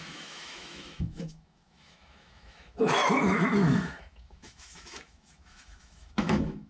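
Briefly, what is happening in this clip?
Kayak crate being handled on a cloth-covered table.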